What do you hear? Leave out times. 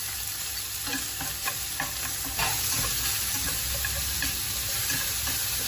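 Sausages, shrimp, bacon and garlic sizzling in oil in a frying pan, stirred with chopsticks that give scattered light clicks against the pan.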